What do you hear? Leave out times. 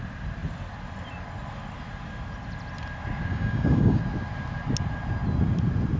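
Freight train cars rolling past at a distance.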